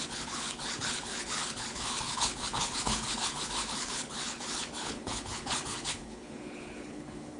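Bristle paintbrush scrubbing thick acrylic paint onto a stretched canvas in rapid, repeated back-and-forth strokes, faint; the brushing stops about six seconds in.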